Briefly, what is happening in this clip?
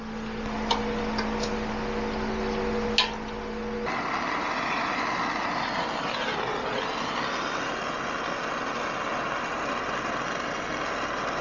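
TIG welding arc on a cast-aluminum engine case.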